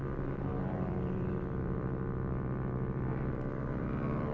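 Suzuki Raider F.i's single-cylinder engine running at a steady cruising speed while the motorcycle is ridden along the road, its pitch holding level with little change.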